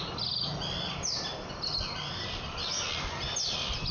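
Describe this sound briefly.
Male reed bunting singing.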